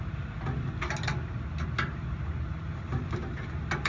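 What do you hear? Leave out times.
Ratcheting wrench clicking in short irregular runs as the caging bolt nut is wound down on an air brake spring chamber, compressing the spring to cage the brake. A steady low rumble runs underneath.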